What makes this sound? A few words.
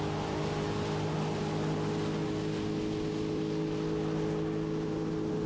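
jet ski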